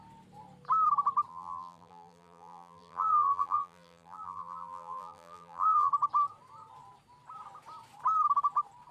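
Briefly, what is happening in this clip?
Local-type zebra dove (perkutut lokal) singing.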